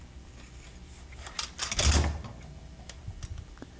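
Handling noise from a Fabarm XLR5 semi-automatic shotgun being taken down: a few light clicks and one sharp knock about two seconds in, as the gun rests in a cleaning cradle and its barrel is slid off the magazine tube.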